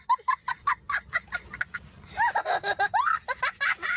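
A small child laughing hard: a fast run of short, high-pitched cackling bursts for about two seconds, then longer rising-and-falling laughs.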